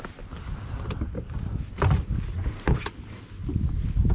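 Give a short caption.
Knocks and low thumps of fishing gear being handled in a small boat.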